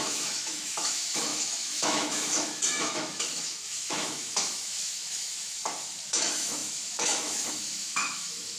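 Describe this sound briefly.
A spatula stirring and scraping food in a steel wok over a steady frying sizzle, in runs of quick strokes with short pauses between.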